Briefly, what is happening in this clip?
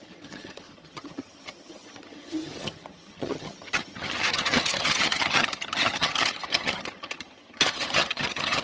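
Plastic wrapping crinkling and rustling as a rolled bundle of bedding is handled and unwrapped, with scattered sharp taps and knocks.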